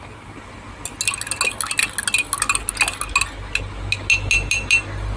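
Metal spoon stirring a drink in a glass jar, clinking quickly against the glass, with about six louder ringing clinks near the end before it stops.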